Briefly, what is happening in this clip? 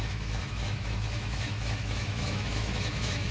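A vehicle's engine running steadily at low speed, a constant low hum that stays even throughout.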